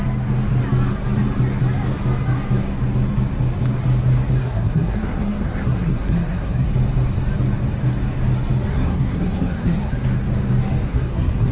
At the station next to the Community Carnival, Binaural recordings, Traditional percussion performances, Sony PCM D50 + Soundman OKM II
Beitou District, Taipei City, Taiwan, 3 November